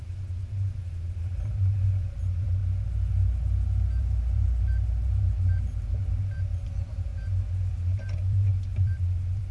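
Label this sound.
car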